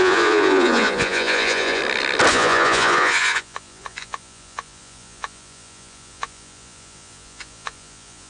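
Bixler 3 RC plane's electric motor whining down in pitch as the throttle is cut, then a short, loud scraping crash about two and a half seconds in as the plane hits and skids across grass on a bad landing. After it stops there are only scattered faint clicks over a faint steady tone.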